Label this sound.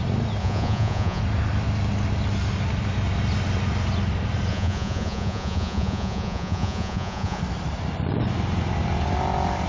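motorcycle engine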